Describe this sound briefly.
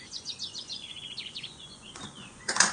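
Small birds chirping and singing faintly, in short calls and quick repeated trills.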